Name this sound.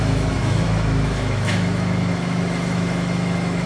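generator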